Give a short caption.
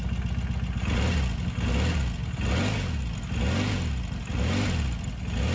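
1964 Royal Enfield Interceptor's 736 cc air-cooled parallel-twin engine running at idle.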